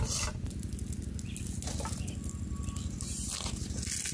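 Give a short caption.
Dry sticks of a freshly lit small campfire catching, with scattered crackles and snaps over a steady low wind rumble on the microphone.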